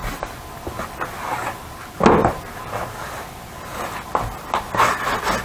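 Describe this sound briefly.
Hands rubbing and smoothing leather saddle-flap pieces flat against a wooden workbench as the lining is pressed on.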